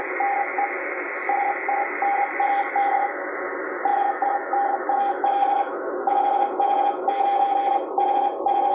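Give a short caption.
Morse code (CW) signal received on a shortwave transceiver on the 40-metre band: a single steady beep tone keyed on and off in dots and dashes over band hiss.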